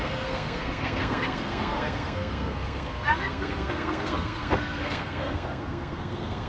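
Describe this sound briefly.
Street traffic on a busy town road.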